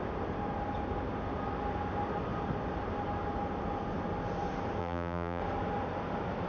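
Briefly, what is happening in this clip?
Steady rumble and hum of ship machinery from the passing container ship COSCO Denmark and its attending tug, with a thin steady whine on top.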